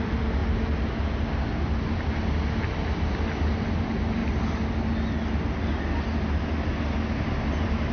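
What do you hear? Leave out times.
Steady low engine rumble with a constant hum under a wash of noise.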